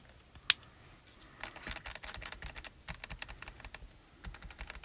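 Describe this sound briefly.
Ink pads dabbed and pressed onto clear photopolymer stamps and plastic craft supplies handled on a stamping platform: a run of small, irregular taps and clicks, with a few sharper clicks scattered through.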